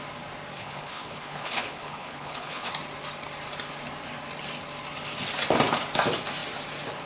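Cardstock and paper pieces being handled and folded: faint scattered rustles and soft taps, with a louder rustle about five and a half seconds in as a card panel is folded.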